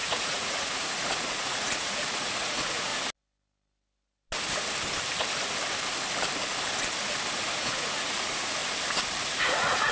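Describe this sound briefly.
Steady rushing hiss of shallow sea water around the microphone.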